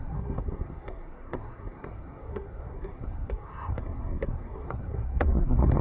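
Footsteps climbing wooden stairs, about two steps a second, each a sharp knock on the treads, with wind rumbling on the microphone.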